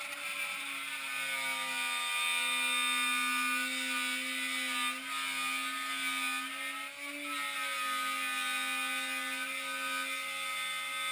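Plunge router on a circle-cutting jig running and cutting a circular speaker ring: a steady high whine whose pitch dips slightly a few times as the bit takes load. It stops near the end.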